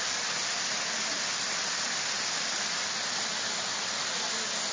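Small waterfall cascading down a rock face: a steady, even rush of falling water with a strong hiss.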